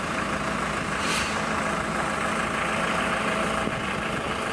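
Car engine running steadily with a low hum under road and traffic noise, heard from inside a car in slow traffic.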